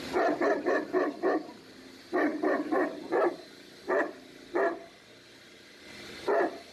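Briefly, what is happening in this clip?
Caucasian Shepherd dog barking, about twenty barks in all.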